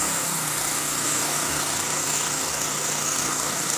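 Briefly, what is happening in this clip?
Engine of a motorized crop sprayer running steadily as it blows a dense white spray mist.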